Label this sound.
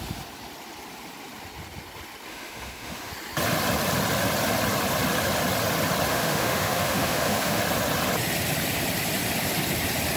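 stream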